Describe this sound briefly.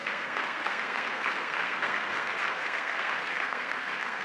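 Audience applauding.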